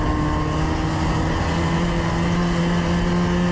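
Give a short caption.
1-litre stock car engine running hard, heard from inside the stripped cabin. The engine note climbs slowly in pitch under throttle.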